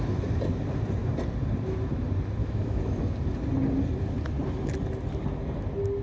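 Diesel multiple unit moving off, its underfloor diesel engines making a steady low rumble, with a faint steady whine over it.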